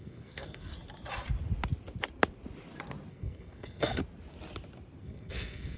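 Tableware and utensils being handled during a meal: scattered light clicks and knocks with short rustles, and a longer rustle near the end.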